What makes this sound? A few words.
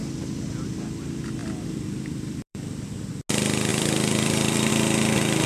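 lawn mower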